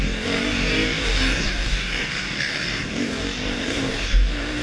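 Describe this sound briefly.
Suzuki motocross bike's engine revving hard, its pitch rising and falling again and again as the throttle opens and shuts, heard from the rider's helmet camera with wind buffeting the microphone.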